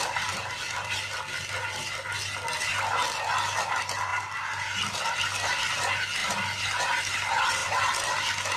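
Wooden spatula stirring sugar, water and food colouring in a non-stick frying pan: a continuous scraping and swishing against the pan bottom as the undissolved sugar is worked around. A faint steady low hum runs underneath.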